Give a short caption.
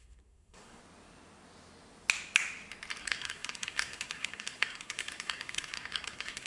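Typing on a modded Monsgeek M1 aluminium mechanical keyboard: a steady run of key clacks with a few louder strikes and a couple of short pauses.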